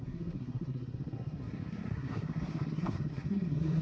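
Small single-cylinder engine of a Lal Din motorized cargo loader rickshaw running steadily as it reverses slowly, getting louder as it comes closer near the end.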